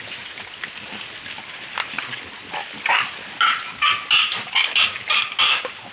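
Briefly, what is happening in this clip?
Herd of white-lipped peccaries foraging in leaf litter at night: many sharp clicks and rustles.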